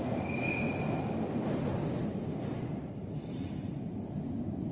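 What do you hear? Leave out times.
Bakerloo Line 1972 Stock tube train running out into the tunnel: a loud, continuous rumble of wheels and motors with several high-pitched wheel squeals along the way.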